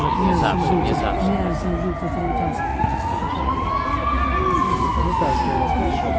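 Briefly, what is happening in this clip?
A siren wailing.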